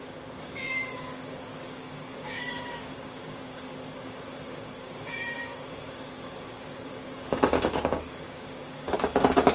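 A cat meows three times, short calls a couple of seconds apart. Near the end a rapid rattling clatter comes twice, louder than the meows, from the wooden track toy as its lit ball runs around inside and the cats bat at it.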